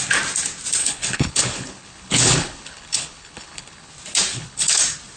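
Metal base plate of an old General Electric telephone being worked loose with a screwdriver and lifted off: a run of small clicks and scrapes, a louder knock about two seconds in, and two more knocks near the end.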